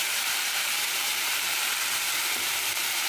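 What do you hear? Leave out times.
Masala-coated chicken pieces sizzling in coconut oil in a steel kadai, a steady hiss.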